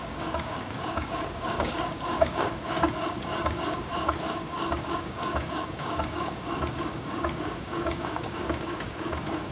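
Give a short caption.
A 4-inch scale Burrell double-crank compound road locomotive running, its motion and valve gear clicking and clattering in a fast, steady rhythm over a steady hum.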